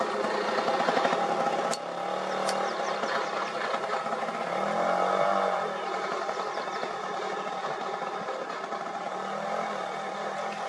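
Small three-wheeler (tuk-tuk) engine idling with a rapid, steady putter. Its pitch rises and falls briefly about four and a half seconds in, and a few sharp clicks are heard.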